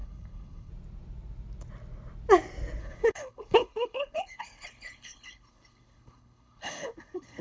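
A person laughing hard in repeated bursts, starting about two and a half seconds in, pausing briefly, then breaking out again near the end. Before the laughter there is a low steady rumble.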